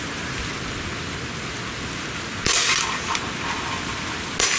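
Two shots from an Umarex Glock 19X CO2 blowback BB pistol, about two seconds apart, each a sharp crack with the slide cycling; the first is followed by a brief rattle of small clicks.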